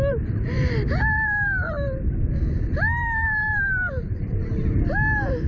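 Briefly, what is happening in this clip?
Two girls moaning, wailing and squealing in fear on a reverse-bungee slingshot ride.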